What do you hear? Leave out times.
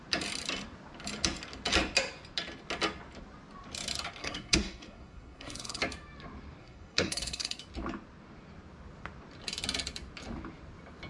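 Hand ratchet wrench clicking in short quick runs as the bolts on a steel hitch bracket are turned.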